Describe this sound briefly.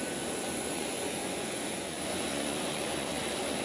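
Steady jet-turbine whine over a loud rushing roar of aircraft on an airport apron, with several high steady tones held throughout.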